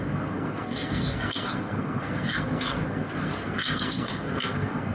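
A few faint, scattered clicks and short scratches of something being handled, over a steady low room hum.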